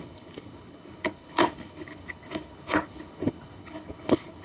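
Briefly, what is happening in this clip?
Irregular small clicks and taps of a precision screwdriver working a tiny screw in the plastic and metal rear screen assembly of a Nikon Z50 camera.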